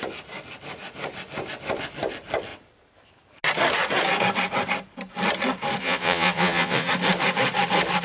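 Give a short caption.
Bamboo being sawn, in several bouts of rapid back-and-forth strokes with short pauses between.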